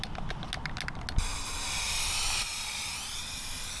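An aerosol can of black underbody seal: quick, even rattling clicks, about six a second, as the can is shaken, then from about a second in a steady spray hiss as the coating goes onto the tank.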